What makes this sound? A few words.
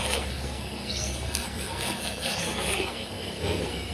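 bird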